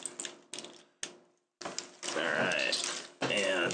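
Light clicks and taps of a plastic Transformers action figure's parts being handled, cut off by a brief dropout about a second in, followed by a voice.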